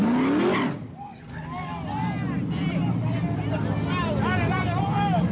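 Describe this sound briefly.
1980s Buick Regal's engine revving hard, rising and falling in pitch.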